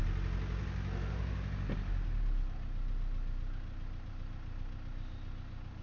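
Suzuki Jimny's engine idling steadily, heard through a camera on its bonnet; the deep hum eases and gets a little rougher about two seconds in. The sound cuts off abruptly just before the end.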